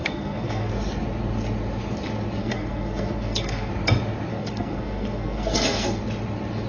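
Chopsticks clicking against a glass bowl as sesame-paste noodles are stirred and picked up, with the loudest clink about four seconds in. A short slurp of noodles follows near the end, over a steady low background hum.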